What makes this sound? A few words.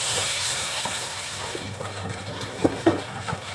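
frying masala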